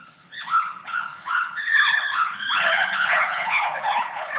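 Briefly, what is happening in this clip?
Pack of hounds baying in full cry as they run a rabbit's trail, many voices overlapping.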